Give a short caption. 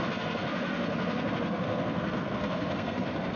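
Boeing CH-47D Chinook tandem-rotor helicopter taxiing.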